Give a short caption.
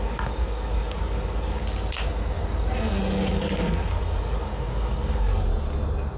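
Knife cutting into a young, crisp water mango, a few sharp crisp cuts spaced out.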